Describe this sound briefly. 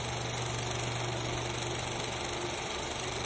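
Steady hiss with a low hum underneath, holding level with no distinct events. This is the background noise of a film soundtrack with no recorded sound.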